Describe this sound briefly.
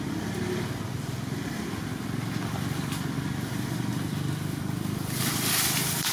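Water splashing in a shallow muddy puddle as a young macaque wades out of it.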